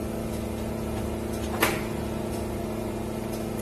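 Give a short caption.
Light clinks of glass bowls as beaten egg yolks are tipped from a small glass bowl into a glass mixing bowl of flour and scraped out.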